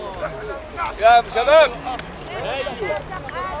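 Voices of people in a crowd some way off, with a couple of loud, high-pitched calls between about one and two seconds in and fainter voices afterwards.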